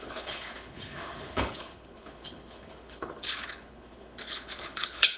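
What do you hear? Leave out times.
Metal ice-cream scoop clinking and scraping against a stainless steel mixing bowl and a metal muffin tin as thick muffin batter is scooped into paper cups. Irregular sharp clinks and knocks.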